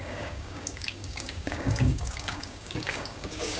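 Chicken and mushroom pieces being stirred through a runny cheese white sauce in a pot: wet squelching and sloshing with soft clicks and taps of the utensil. There are a couple of low thumps, about one and a half seconds in and near the end.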